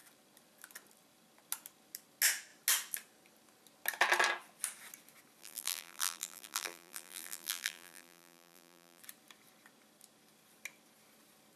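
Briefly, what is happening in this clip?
Plastic clicks and scrapes as a screwdriver pries at the clip tabs of a DJI Phantom 4 battery's plastic casing.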